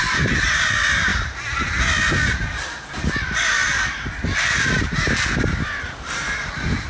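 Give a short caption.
A large flock of birds calling continuously, many calls overlapping without a break.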